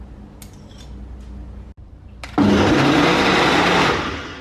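A few light clinks of metal spoons against a blender cup, then a personal blender starts suddenly and runs loudly and steadily for about a second and a half, blending bananas, jam, peanut butter and milk into a milkshake, before winding down.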